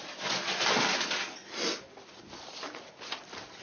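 Paper towel rustling and crinkling as it is handled and bunched up, loudest in the first two seconds, followed by softer rubbing and handling noises.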